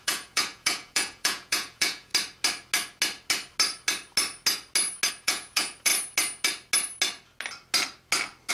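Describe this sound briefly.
Hand hammer striking the top arm of a pivoted fullering jig on an anvil.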